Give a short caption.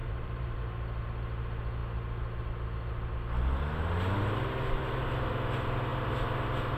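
Diesel engine of a small on-track railroad maintenance-of-way machine idling.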